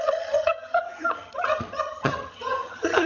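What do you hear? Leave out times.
A group of people laughing hard together, several voices overlapping in fits of giggles and chuckles.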